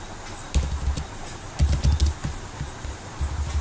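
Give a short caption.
Typing on a computer keyboard: uneven bursts of key clicks.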